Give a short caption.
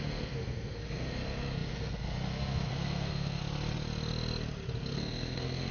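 Small ATV four-wheeler engine running and revving while riding through mud, its pitch rising and falling.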